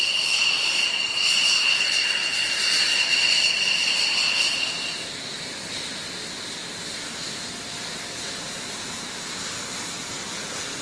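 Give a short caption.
F-16 fighter's jet engine running on the ground while taxiing: a loud jet roar with a steady high-pitched two-tone whine.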